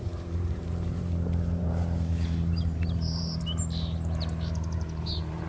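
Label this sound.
motor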